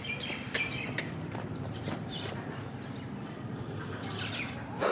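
Small birds chirping and tweeting intermittently in the open air. A brief, louder voice-like sound comes right at the end.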